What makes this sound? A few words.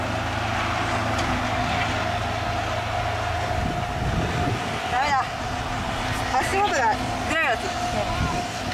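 engine hum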